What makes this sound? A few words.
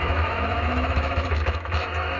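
car engine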